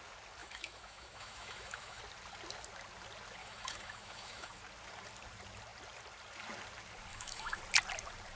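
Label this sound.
water splashing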